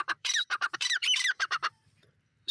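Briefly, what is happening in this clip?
Grey francolin calling: loud runs of rapid, harsh repeated notes in four bursts.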